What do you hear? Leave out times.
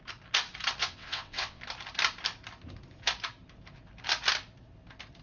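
A 3x3 Rubik's cube turned rapidly with one hand during a speedsolve. Its plastic layers clack in quick runs of clicks, broken by short pauses between bursts of turns.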